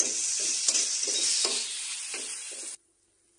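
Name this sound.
frying pan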